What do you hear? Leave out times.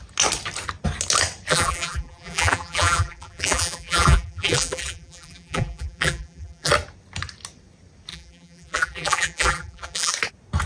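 Hands squeezing and pressing slime, making irregular sharp pops and crackles, sparse at times and coming in quick clusters at others.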